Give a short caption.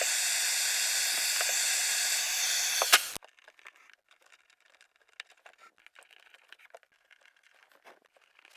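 A few handling knocks.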